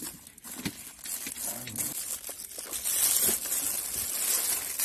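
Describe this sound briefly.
Paper and plastic wrapping rustling and crinkling as a potted plant is pulled out of a cardboard box, with short knocks and clicks of the box being handled.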